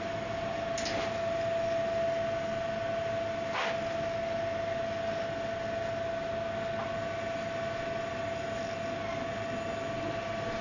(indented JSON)
{
  "title": "Williams Press, Maidenhead, Windsor and Maidenhead, UK - Litho plates being burned",
  "date": "2014-10-02 15:09:00",
  "description": "In this recording, the production manager at Williams Press - Mo - talks through how the Litho-plates are created for the Litho-printing process. She explains that there are four plates per 2-page spread in every book: one for each layer of ink. The sounds you can hear are mostly of the lasers inside the machine burning the impressions for each ink layer, but at the end there is a wondrous metallic sound of the freshly burned plates emerging from the machine with a slight wobble...",
  "latitude": "51.53",
  "longitude": "-0.73",
  "altitude": "30",
  "timezone": "Europe/London"
}